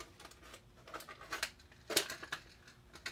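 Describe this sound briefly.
Thin plastic water bottle being cut apart and handled.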